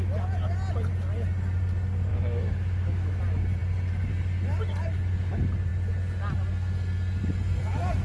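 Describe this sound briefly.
An engine, the kind that drives a water pump, running at a steady, unchanging low drone throughout, with men's voices calling faintly over it.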